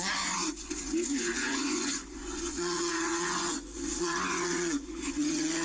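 Brown bears fighting, growling and roaring loudly in a run of bouts about a second long, with short breaks between them.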